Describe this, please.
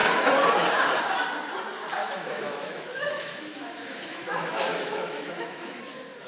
Crowd laugh for Long time
Crowd, laugh, laughter